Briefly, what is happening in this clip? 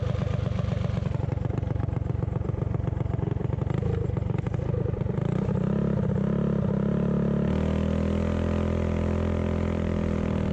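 Mini bike engine running hard under way, its note rising and falling as the throttle is opened and eased several times.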